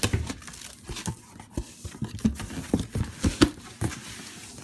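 Cardboard box being opened by hand: irregular scraping, knocking and rustling of the cardboard and its flaps, easing off near the end.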